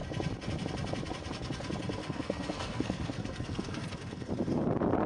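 Wind buffeting the camera's microphone on a sailboat under way, a rapid rumbling flutter that gets louder about four and a half seconds in.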